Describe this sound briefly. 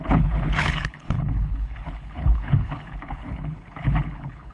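Water splashing and rushing against a sit-on-top kayak's hull as it is paddled through breaking surf.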